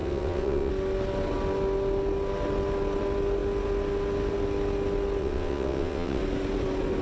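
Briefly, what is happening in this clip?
BMW S1000RR M Carbon's inline-four engine pulling steadily at highway speed, heard from the rider's seat over steady wind rush.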